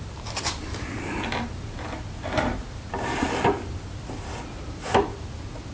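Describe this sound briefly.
Wooden boards being handled and shifted against a lumber frame: scattered short scrapes and light knocks of wood on wood, about seven of them, with no power tool running.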